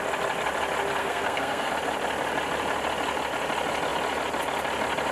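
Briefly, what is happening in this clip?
Budd RDC railcar's Cummins NTA-855 turbocharged inline-six diesel idling steadily, newly brought back to life after 11 years sitting idle.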